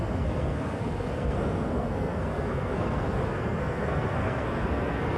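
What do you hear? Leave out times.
Ocean surf: small waves breaking and washing up the sand in a steady rush of water noise.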